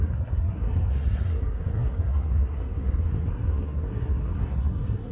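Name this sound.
ambient noise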